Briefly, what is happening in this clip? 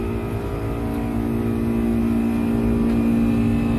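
Steady mechanical hum of air-conditioner outdoor units, a fixed-pitched drone over a low rumble, growing gradually louder.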